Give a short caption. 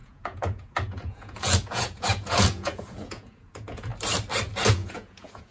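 Clicking, rattling and knocking of the tumble dryer's plastic parts and screws being handled and fitted, in several short clusters with pauses between.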